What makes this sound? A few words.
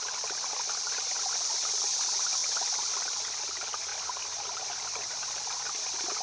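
water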